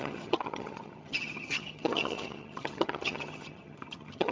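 Tennis rally on a hard court: a serve followed by an exchange of racket-on-ball strikes and bounces, roughly one a second, with a few short high squeaks between them.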